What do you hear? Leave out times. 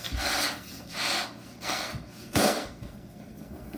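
Latex balloons popped with toothpicks.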